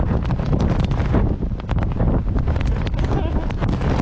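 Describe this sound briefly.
Strong gusting storm wind buffeting the microphone, loud and continuous.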